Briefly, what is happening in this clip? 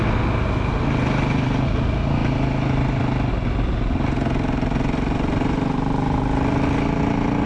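KTM motorcycle engine running under way. Its pitch climbs and drops again and again as the throttle opens and closes and the gears change.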